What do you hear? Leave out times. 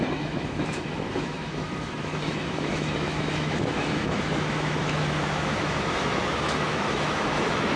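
Passenger train pulling out of the station, its cars rolling away on the track with scattered wheel clicks over a steady low drone.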